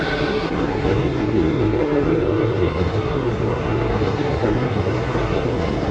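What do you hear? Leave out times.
Steady roar of jet airliner engines around an airport apron, with a few faint steady whining tones; the roar shifts abruptly in tone several times.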